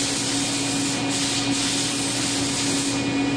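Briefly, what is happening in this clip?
Okuma LB15 CNC lathe running under power: a steady hum and whine from the spinning spindle and drives, running smooth.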